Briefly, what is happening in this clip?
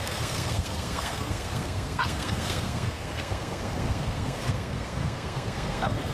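Ocean surf washing in the shallows, with wind rumbling on the microphone.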